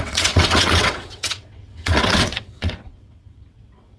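Sheet-metal chassis of a flat-screen monitor being handled: a rattling clatter for about a second and a half, then a sharp knock a little past two seconds and a smaller knock just after.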